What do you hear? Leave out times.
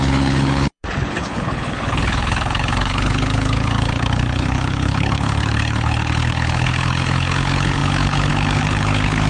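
John Deere 5210 tractor's three-cylinder diesel engine running steadily under load as it pulls a cultivator through dry soil, its note drifting slowly up and down.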